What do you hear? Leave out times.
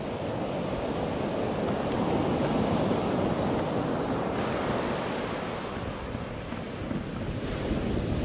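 Ocean surf breaking on a sandy beach.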